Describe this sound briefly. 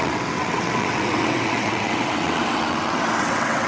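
Tour coach's diesel engine pulling up a steep hill as it passes close by, a steady engine note over tyre and road noise, with a following minibus.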